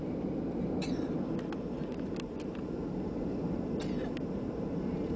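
Cabin noise of a Boeing 737-700 taxiing: a steady low rumble from the engines and wheels, with a few scattered light clicks and rattles.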